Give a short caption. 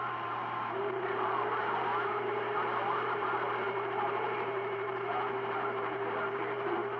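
CB radio receiving channel 28 (27.285 MHz): faint, garbled voices of distant stations coming through the noise.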